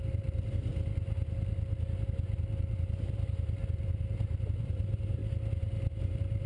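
ATV engine running steadily close by, a low even drone with no revving, and a thin steady whine above it that cuts off just after the end.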